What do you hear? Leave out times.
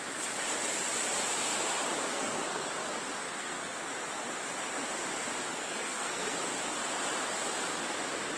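Small surf breaking and washing up a sandy beach: a steady rush of water that swells now and then as a wave breaks.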